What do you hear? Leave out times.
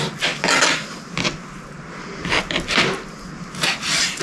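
A knife trimming fat off a raw chicken leg quarter: a series of short, faint, irregular slicing strokes.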